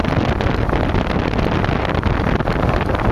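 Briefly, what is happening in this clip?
Kawasaki Zephyr 550's air-cooled inline-four engine revving up as the bike accelerates.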